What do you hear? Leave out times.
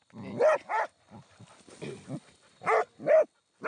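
Hunting dogs barking in short, separate barks, about seven.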